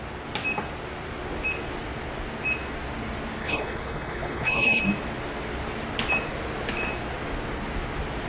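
Treadmill console beeping: a button click with a short beep, then short beeps about a second apart, four in all, and a longer beep about four and a half seconds in, the typical start countdown. Two more button clicks with short beeps follow a little later, over a faint low hum.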